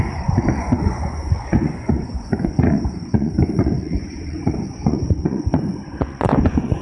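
Aerial firework shells bursting far off, heard as a rapid, irregular series of low booms, with two sharper cracks about six seconds in.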